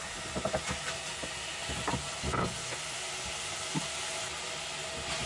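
Ground meat frying quietly in an aluminium pot, a steady sizzle, with a few light knocks of a wooden spatula against the pot, the loudest about two and a half seconds in.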